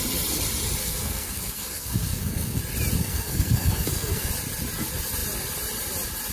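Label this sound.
steam locomotive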